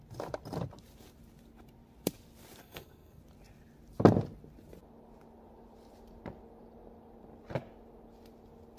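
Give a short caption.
Footsteps and crunching in the dry leaves, pine needles and twigs of a forest floor.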